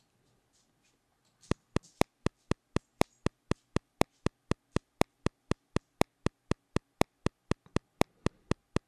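Cubase 9.5 software metronome playing its double-tempo click pattern, eight clicks to a 4/4 measure. Short, sharp clicks start about one and a half seconds in and keep an even pulse of about four a second, some louder than others.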